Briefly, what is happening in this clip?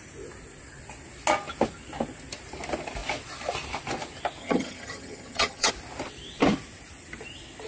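Scattered light clicks and taps at irregular intervals, with a few sharper knocks.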